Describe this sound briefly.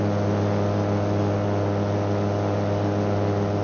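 Titan Tornado II light aircraft's engine and propeller droning steadily in flight, heard from inside the cockpit, with a constant pitch and no change in power.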